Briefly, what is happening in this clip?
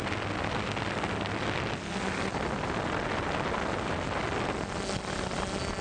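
DJI Phantom quadcopter's electric motors and propellers buzzing steadily, recorded close up by the camera it carries, with wind noise on the microphone. The hum's pitch shifts a few times as the drone manoeuvres.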